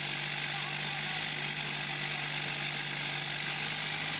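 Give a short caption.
Diesel engines of a Swaraj 744 XT and a Mahindra 585 DI tractor running steadily with a constant low hum, the two tractors pulling against each other on a taut rope in a tug-of-war.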